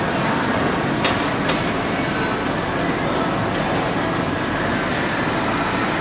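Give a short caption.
Steady machinery noise on a tractor assembly line while a rubber track belt is drawn around the undercarriage of a Caterpillar Challenger track tractor, with a few sharp clicks along the way.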